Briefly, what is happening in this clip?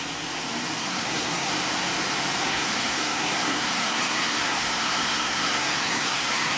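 2003 Chevy Silverado's 6.0 L V8 engine running steadily, held above idle. It grows gradually louder.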